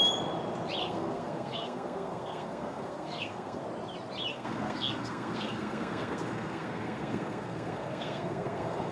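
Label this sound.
rain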